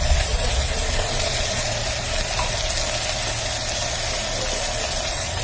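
Chopped green beans and potatoes frying in hot mustard oil in an electric kettle: a steady, even sizzle.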